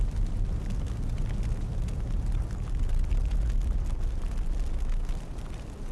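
Large fire burning: a loud, deep, steady rumble with crackling throughout.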